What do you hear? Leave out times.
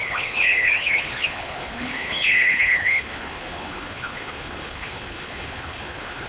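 Scattered short, high chirps and whistled calls from wild animals over a steady outdoor background hiss.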